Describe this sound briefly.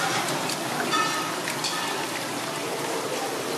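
Water sloshing and pouring in a plastic bowl as fresh sea urchin roe is rinsed.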